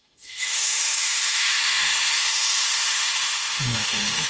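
Rice-flour roti batter sizzling in a hot pan, starting suddenly about half a second in as it goes into the pan, then frying with a steady hiss.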